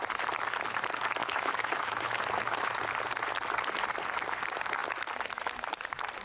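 A small audience applauding: a dense patter of hand clapping that starts suddenly and stays steady, thinning slightly near the end.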